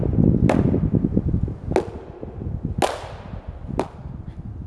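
LARP sword blows landing on a polyurethane foam cuirass: sharp, loud smacks about one a second, five in all, with low rustling under the first one.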